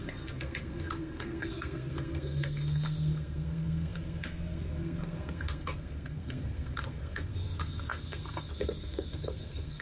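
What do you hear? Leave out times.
Frozen white chocolate crunching and snapping as it is bitten and chewed, with many crisp cracks at irregular intervals over a low steady hum.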